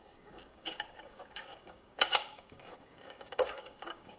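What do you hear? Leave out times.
Small clicks and scrapes of a model's screw-coupling parts being handled as the coupling spring is compressed and a retaining clip is pushed on, with a few sharper clicks.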